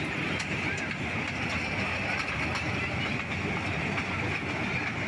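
Kiddie-ride toy train running on its rail track, a steady mechanical running noise with a constant whine and scattered light clicks.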